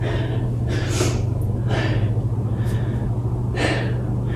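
A woman breathing hard from exertion while holding a side plank, with soft breaths about once a second. A faint steady low hum sits underneath.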